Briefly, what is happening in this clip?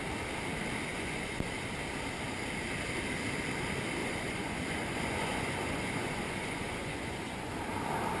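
Sea surf washing against rocks, a steady rush that rises and falls in slow surges.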